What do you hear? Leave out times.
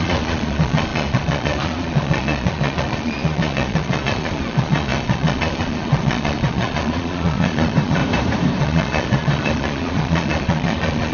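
Coaches of an express passenger train running past at speed, wheels clattering over rail joints in a fast, steady clickety-clack.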